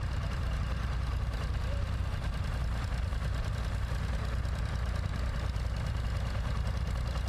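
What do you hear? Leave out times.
Vintage tractor engine running steadily under load while pulling a plough through stubble.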